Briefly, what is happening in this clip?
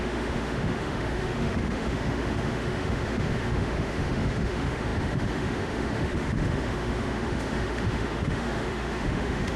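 Steady fan-like background noise: an even hiss and low rumble with a faint constant hum, and small irregular low bumps.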